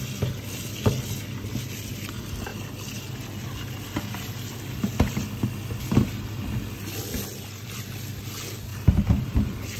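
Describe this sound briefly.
Kitchen tap water running into a plastic sieve of soaked dried oha leaves in a stainless steel sink, with hands rubbing and squeezing the leaves and small splashes and clicks.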